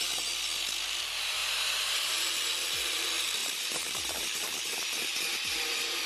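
Angle grinder grinding down weld beads and spot-weld fills on a truck's steel rocker panel: a steady, high-pitched grinding of the disc against the metal.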